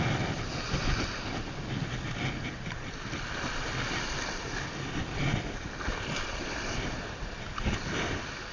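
Wind buffeting the microphone over small waves washing onto a sandy shore, with a couple of short knocks partway through.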